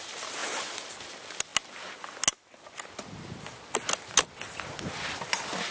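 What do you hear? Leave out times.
Handling noise as a 30-30 rifle is raised to aim: clothing and gear rustling.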